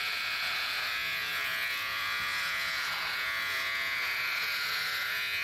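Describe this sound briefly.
Corded electric hair clippers running continuously as they cut the hair at the side of the head, a steady buzz whose pitch wavers slightly.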